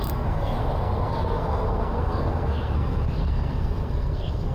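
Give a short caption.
Outdoor background noise: a steady low rumble with faint, scattered high chirps.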